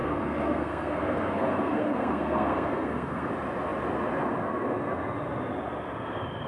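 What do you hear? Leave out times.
Low formation flypast of a Lockheed Martin HC-130J Combat King II with HH-60G Pave Hawk helicopters.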